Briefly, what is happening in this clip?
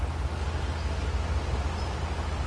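Outdoor ambience: a steady low rumble, with a few faint, high, short bird chirps scattered through it.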